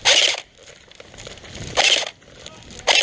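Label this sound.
airsoft gun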